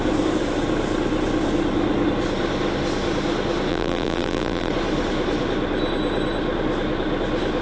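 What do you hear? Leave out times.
Mercedes-Benz Citaro C2 G articulated bus with a ZF Ecolife automatic gearbox under way, its diesel engine and drivetrain running steadily.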